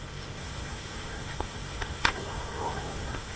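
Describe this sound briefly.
Underwater sound at a submerged camera: a steady low hiss with scattered sharp clicks.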